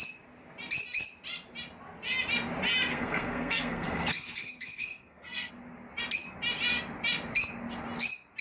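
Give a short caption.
Lovebirds calling: clusters of rapid, sharp, high chirps and squeaks.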